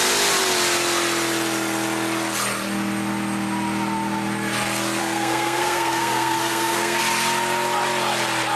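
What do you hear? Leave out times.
Turbocharged dually race truck's engine held at high revs for a long stretch while the tyres squeal, a burnout.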